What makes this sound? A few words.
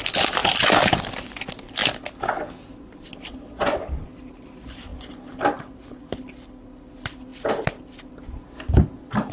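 card pack wrapper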